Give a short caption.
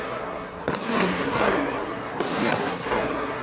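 Krudtkongen 'Skagen' consumer firework battery firing shot after shot.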